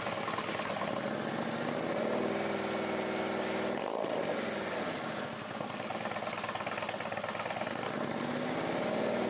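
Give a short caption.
Indian Chieftain's V-twin engine running through Vance & Hines slip-on mufflers: idling, with two slow rev-ups that rise and fall.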